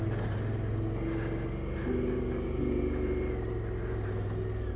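Honda Africa Twin CRF1000L's parallel-twin engine running at low, fairly steady revs while riding a dirt trail. The note shifts with the throttle about two seconds in.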